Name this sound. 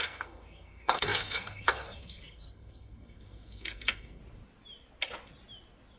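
metal scoop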